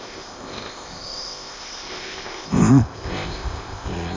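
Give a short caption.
Electric Align T-Rex 450 RC helicopter in flight: a steady high rotor and motor whine that dips in pitch and recovers a couple of times.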